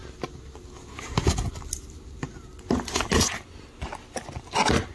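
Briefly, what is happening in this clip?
Hands handling a cardboard box on a wooden table and picking at the tape on its flap: scattered short scrapes, taps and rustles.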